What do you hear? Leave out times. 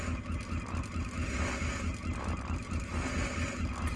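Industrial machinery ambience.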